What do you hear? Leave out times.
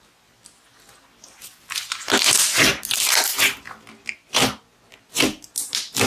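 Glitter-and-bead clear slime being squished, stretched and poked by hand, giving a long irregular run of sharp wet pops and clicks.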